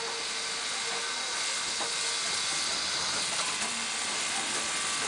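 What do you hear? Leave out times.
Steam locomotive running light, with a steady hiss of steam and occasional clicks of wheels over rail joints, slowly growing louder.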